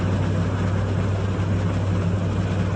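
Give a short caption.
Massey Ferguson 520 Super II combine harvester running steadily under load while harvesting wheat: a continuous low engine drone mixed with the hum of the cutting and threshing machinery.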